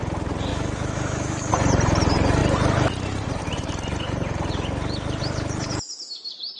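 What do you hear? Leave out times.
Water pouring and splashing from a miniature water pump's outlet into a tank.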